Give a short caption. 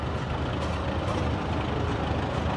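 Oliver 66 row-crop tractor's four-cylinder engine running steadily as the tractor drives slowly past, getting a little louder as it comes close.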